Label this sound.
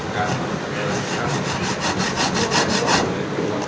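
hand saw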